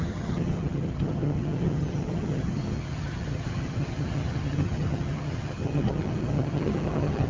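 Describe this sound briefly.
Gusty lodos (southwesterly gale) wind buffeting the microphone over a rough sea, with storm waves churning and breaking against the shore.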